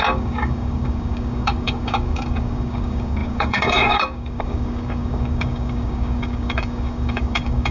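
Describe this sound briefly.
Irregular metallic clinks and clanks of hand tools and loose bolts being handled and set down during engine work, a few of them louder knocks, over a steady low hum.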